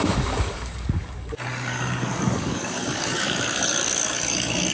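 Splashing water as a swimmer jumps in off a catamaran's stern and strokes away, with a sharp splash just after the start. From about one and a half seconds in, it gives way to a steady rushing noise of wind aboard the boat.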